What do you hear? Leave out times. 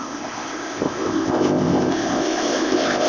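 PKP Intercity passenger train hauled by an EP07 electric locomotive passing through a station at speed.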